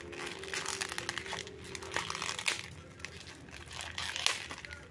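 Clear plastic wrap crinkling and crackling in irregular bursts as it is handled and pulled off a new LED flashlight.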